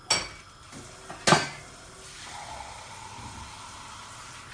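Two sharp clanks of steel kitchenware, about a second apart, with the second louder, followed by a steady hiss.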